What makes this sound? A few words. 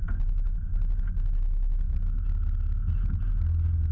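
vehicle engine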